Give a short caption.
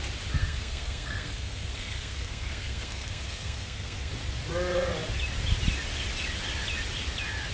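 Wind through a tree's leaves, a steady rustling hiss with low rumbling buffeting of the microphone.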